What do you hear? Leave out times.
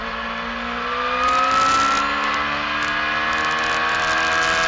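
Motorcycle engine at track speed heard from an onboard camera, its pitch rising and falling with throttle through the corners.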